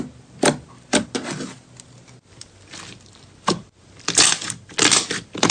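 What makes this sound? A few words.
slime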